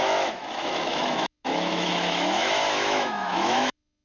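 Grave Digger monster truck's engine revving hard, its pitch swinging up and down again and again. The sound cuts out completely for a moment about one and a half seconds in and again near the end.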